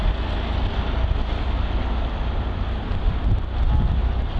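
Wind buffeting the microphone: a steady rushing noise with a heavy, uneven low rumble.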